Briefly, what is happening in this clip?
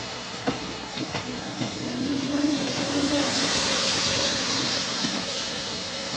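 Double-unit Alstom Coradia Stream "Pop" (ETR104) electric train rolling past at close range.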